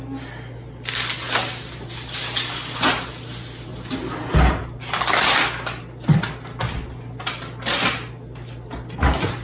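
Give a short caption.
Kitchen cupboard doors opening and shutting, with plastic snack bags rustling and items knocking on the shelves as food is put away.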